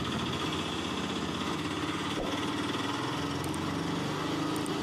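An engine running steadily with a fast rattling beat, and one sharp click about two and a half seconds in.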